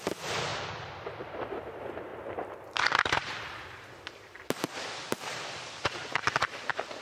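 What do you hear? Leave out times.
Aerial firework shells bursting.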